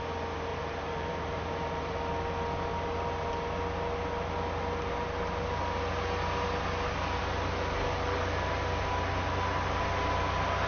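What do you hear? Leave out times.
Steady engine and road noise heard from inside a moving vehicle on a highway.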